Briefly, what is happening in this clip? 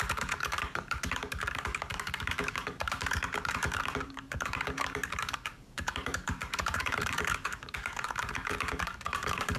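Continuous fast typing on a mechanical keyboard with factory-lubed KK Light Wave V2 (Candy Jade Green) linear switches, an aluminium plate and MT3 ABS keycaps, heard through an iPhone 8's microphone. The keystrokes run as a dense clatter with a few short pauses.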